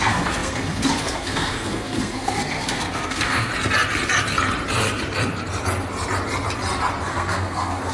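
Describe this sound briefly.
English bulldog sliding down wooden stairs on its belly, its body scraping along the treads with small bumps as it drops from step to step.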